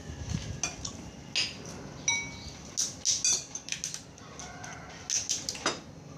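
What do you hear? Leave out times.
Metal spoons clinking and scraping against ceramic plates and bowls of rice during a meal: scattered sharp clinks, several of them ringing briefly.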